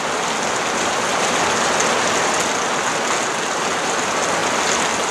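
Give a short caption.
Rain falling on a corrugated tin roof: a steady, dense patter of drops on the metal sheets.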